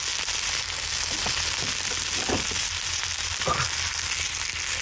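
Fried eggs and a thick slab of bacon sizzling in olive oil in a cast-iron skillet over a wood fire: a steady frying hiss with a few short crackles.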